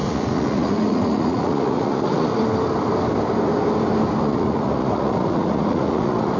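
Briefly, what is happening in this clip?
Class 170 Turbostar diesel multiple unit running at the platform with its underfloor diesel engines ticking over.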